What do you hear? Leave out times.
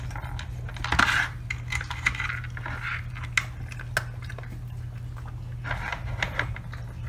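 Two cats working a plastic Nina Ottosson Rainy Day food puzzle for dry kibble: scattered clicks and rattles of the plastic pieces and kibble being nosed and pawed, with bits of chewing, in irregular clusters.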